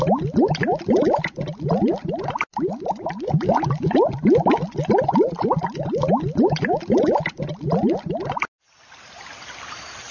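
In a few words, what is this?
water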